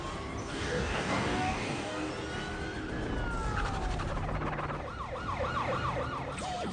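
Several police car sirens wailing at once over a low vehicle rumble, their pitches rising and falling across one another. About two-thirds of the way through, one siren switches to a fast up-and-down yelp for a couple of seconds.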